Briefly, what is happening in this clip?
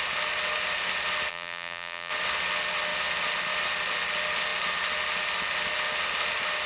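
A film projector running: a steady, unchanging mechanical whir and clatter from its film-advance mechanism.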